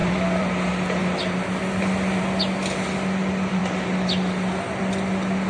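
Construction-site ambience: a steady low machinery drone over a broad background hiss, with a few short, high chirps scattered through.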